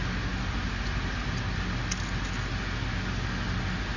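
A steady low hum with a light metallic click about two seconds in, from mechanical seal parts being handled and pushed into place.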